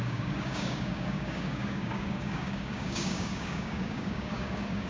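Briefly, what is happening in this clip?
Street traffic: a steady low engine rumble.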